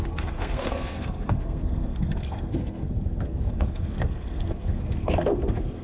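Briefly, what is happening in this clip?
Steady low hum and wind rumble on a bass boat, broken by a few sharp knocks and clatters on the deck.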